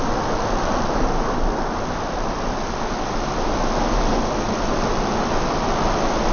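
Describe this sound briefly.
Steady rushing outdoor noise with a low rumble underneath and no single event standing out.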